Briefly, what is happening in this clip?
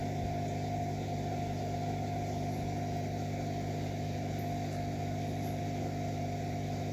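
Steady electric hum of aquarium equipment, several fixed tones that do not change.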